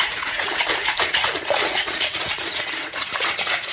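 Steady running water in a small room, a continuous hiss-like trickle with a few faint ticks.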